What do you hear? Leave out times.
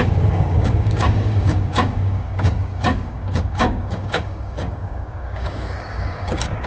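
Starter solenoid of a big-block dually pickup clicking as the key is turned, about a dozen sharp clicks at uneven intervals with no cranking, over a low steady hum. It is a no-start that the owner puts down to the batteries or a failed starter.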